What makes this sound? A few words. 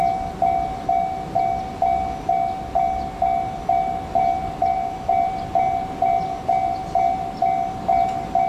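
level crossing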